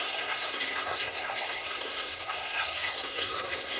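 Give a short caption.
Steady hiss of running water in a bathroom, cutting in abruptly, with a faint whine running through it.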